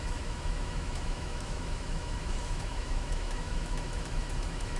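Steady low machinery drone with a thin, even whine riding on it, the constant background hum of a ship's bridge while underway, with a few faint scattered ticks.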